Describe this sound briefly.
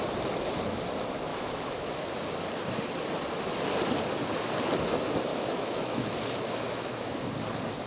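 Rough surf and breaking waves with wind buffeting the microphone, and the outboard motor of a center-console boat running through the chop.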